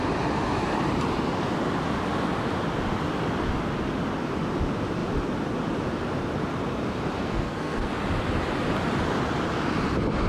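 Surf washing steadily onto the beach, with wind buffeting the microphone.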